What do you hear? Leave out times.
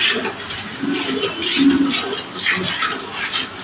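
Hand-milking a cow.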